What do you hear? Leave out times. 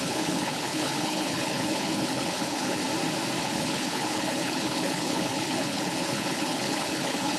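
Light aircraft's engine running steadily, heard from inside the cabin as a constant drone with rushing air noise and no change in pitch.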